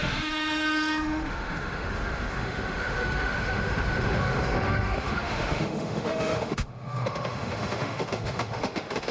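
Train horn sounding for about two seconds, then the rumble of a passing train. A sharp click comes about six and a half seconds in, followed by a rapid clatter.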